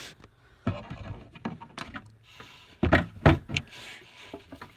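Knocks, clicks and rustling from a plastic hamster cage and toy being handled, the loudest knocks a little past the middle.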